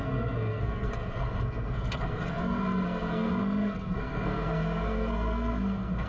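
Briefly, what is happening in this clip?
Rally car engine at full throttle, heard from inside the cabin, its pitch climbing and dropping several times as the car is driven hard through the gears.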